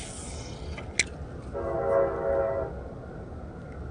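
A horn sounds one steady blast of a little over a second, several held tones together, about one and a half seconds in, over a low steady rumble. A few light clicks come before it.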